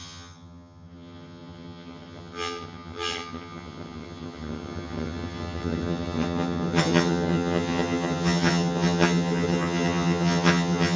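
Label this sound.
subway train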